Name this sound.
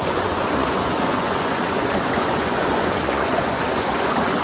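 creek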